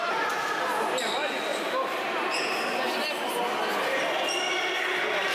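Futsal ball being kicked and bouncing on a sports-hall floor, with players and coaches shouting, echoing in the large hall.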